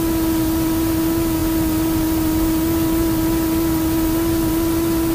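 A faint, steady, humming tone with a few fainter overtones, holding one pitch over a low hiss.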